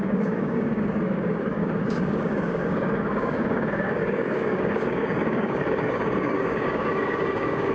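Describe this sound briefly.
LMS Princess Coronation Class steam locomotive No. 6233 'Duchess of Sutherland' running through a station at speed with its train, a loud, steady noise.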